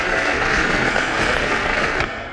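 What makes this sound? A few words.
crowd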